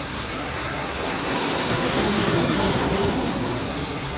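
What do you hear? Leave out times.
Sea waves breaking and washing up a beach in slow surges.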